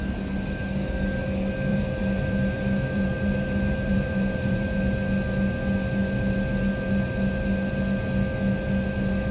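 Steady whirring machinery noise in an Embraer E-Jet cockpit, with a low hum and several constant high whine tones. The APU is running and the electric hydraulic pumps have just been switched on, pressurising the hydraulic systems.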